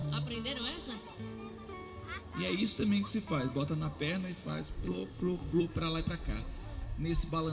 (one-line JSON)
{"title": "São Félix, BA, Brasil - Domingo no Porto", "date": "2014-03-23 18:15:00", "description": "Contos, Cantos e Acalantos: Apresentação da Canastra Real no Projeto Ourua (Casa de Barro) no Porto de São Félix. Gravado com Tascam DR 40.\nPaulo Vitor", "latitude": "-12.61", "longitude": "-38.97", "altitude": "6", "timezone": "America/Bahia"}